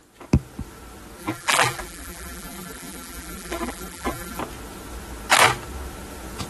Sound effects > Other
Nikon D750 Shutter Sound
recording in my study room by iPhone 12mini with Nikon D750.
Camera, Shutter